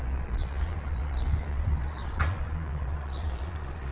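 Birds chirping, a scatter of short high calls, over a steady low rumble.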